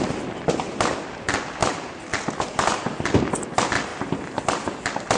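Fireworks battery (cake) firing: a run of sharp bangs, about three a second, over a continuous crackle.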